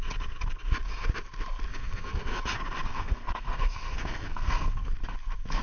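Footsteps crunching through old, granular snow in an uneven run of steps, over a steady heavy low rumble on the microphone.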